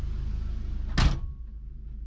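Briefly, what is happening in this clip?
Low, steady engine and road rumble heard from inside a vehicle's cabin as it drives.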